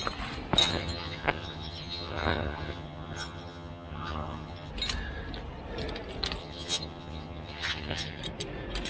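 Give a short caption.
A trad climber's rack of metal gear, carabiners and protection hung on the harness, jingling and clinking irregularly as the climber moves up the rock.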